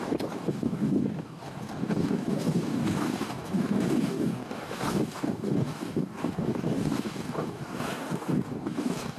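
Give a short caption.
Wind buffeting the microphone in uneven gusts, over water slapping and rushing along the hulls of a WindRider 16 trimaran sailing through choppy water.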